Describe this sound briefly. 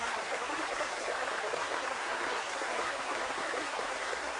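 Creek water flowing in an even, unbroken rush.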